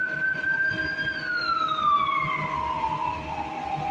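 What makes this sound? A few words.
siren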